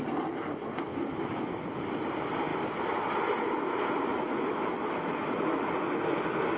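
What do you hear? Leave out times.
F-16 fighter jet in flight, its single jet engine making a steady rushing noise.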